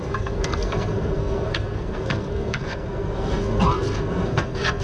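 Busy street ambience: a steady low rumble with a constant hum, and a dozen or so scattered sharp clicks and knocks.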